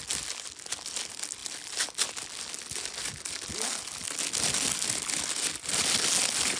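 Crinkly plastic packaging being handled and crumpled by hand, a dense crackle that grows louder in the last couple of seconds.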